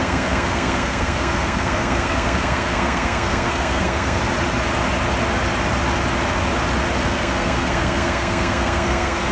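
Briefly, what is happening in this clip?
Steady rushing noise of water circulating through a plumbed aquarium holding system, with a faint steady pump hum underneath.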